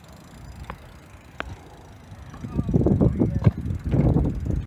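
BMX bike rolling over concrete: a few light clicks, then a rumble of tyres on the ramp for about two seconds past the middle.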